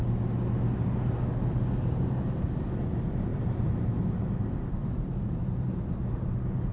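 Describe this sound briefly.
Toyota GR Yaris's turbocharged three-cylinder engine with a Ragazzon exhaust, running hard under load and heard from inside the cabin.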